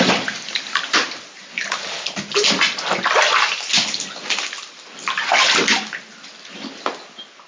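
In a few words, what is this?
water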